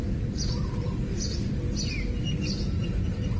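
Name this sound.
bird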